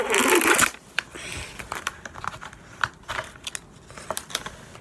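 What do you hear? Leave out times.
Clear plastic tub of cut watermelon being opened.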